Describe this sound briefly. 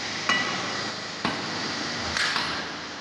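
Factory shop noise: a rushing hiss that swells and fades, with several sharp metallic knocks like hammer blows scattered through it.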